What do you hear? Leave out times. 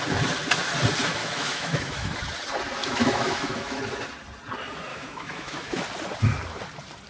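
Horses wading and pawing in shallow lake water, splashing over and over with their hooves.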